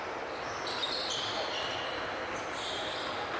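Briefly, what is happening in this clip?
Basketball game on a hardwood gym floor: sneakers squeaking in short chirps and a basketball being dribbled.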